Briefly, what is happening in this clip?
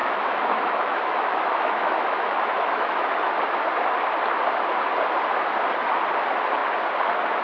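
Small rocky woodland stream running over stones and around fallen wood: a steady, unchanging rush of water.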